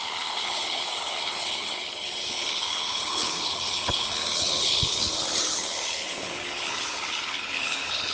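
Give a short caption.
Electric shearing handpiece running steadily as its comb and cutter clip through an alpaca's fleece, with a few faint knocks along the way.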